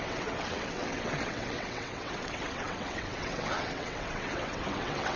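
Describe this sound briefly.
Seawater sloshing and lapping close to the microphone: a steady rushing with scattered small splashes and clicks.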